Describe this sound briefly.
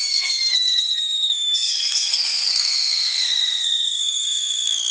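Two Funke Tornado Wirbel whistling ground spinners firing together: a sharp pop as they go off.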